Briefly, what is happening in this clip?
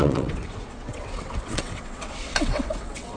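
A metal-framed screen door being handled and opened: a few clicks and knocks.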